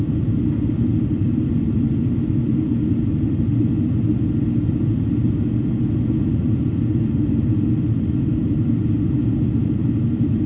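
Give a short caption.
Steady low rumble of a Boeing 767-400ER's engines and airflow, heard inside the passenger cabin during descent.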